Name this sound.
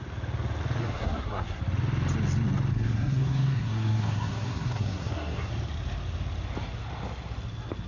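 vehicle engine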